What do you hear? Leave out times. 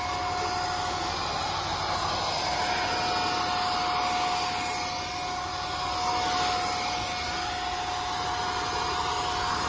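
Handheld electric paint sprayer running steadily as it sprays paint, a continuous whirring motor noise with a steady whine through it that drops out briefly a couple of times.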